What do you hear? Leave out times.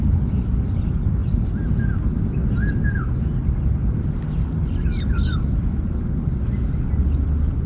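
Outdoor waterside ambience.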